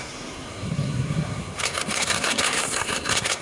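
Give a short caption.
Camera shutter clicking.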